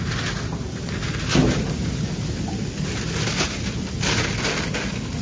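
Brown paper takeaway bag crinkling and rustling in several short bursts as it is handled and folded shut, over a steady low hum.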